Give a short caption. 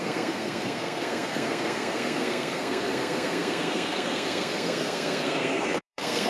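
Steady rushing of surf on a beach.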